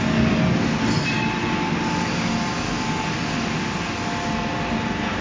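Steady drone of forging-shop machinery, with a few faint whining tones running through it and one faint clank about a second in; no hammer blows.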